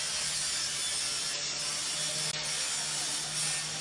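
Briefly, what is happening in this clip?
Power saw cutting through a metal shop shutter gate.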